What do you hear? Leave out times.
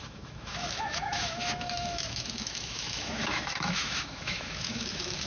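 Paper and plastic film crinkling and rustling as a diamond painting canvas is handled and its protective release film peeled back.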